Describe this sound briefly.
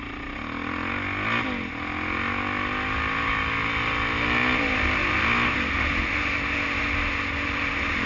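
Suzuki DR-Z400's single-cylinder four-stroke engine running as the dirt bike is ridden, heard from on the bike itself.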